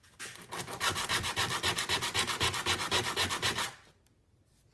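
A small carved wooden crankbait body being hand-sanded on a sheet of sandpaper laid flat on the bench, with rapid, even back-and-forth rubbing strokes that stop about four seconds in.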